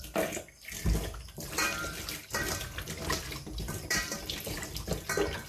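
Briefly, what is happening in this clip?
Kitchen tap running into a stainless steel sink while fish pieces are rinsed by hand in a plastic dipper and a steel bowl.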